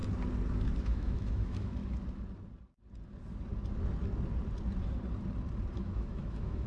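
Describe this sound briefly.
Steady low rumble of wind and road noise on a bicycle-mounted action camera while riding.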